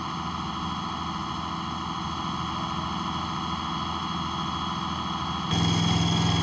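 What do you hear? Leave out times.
Location sound from fire-scene footage, cut together from several shots.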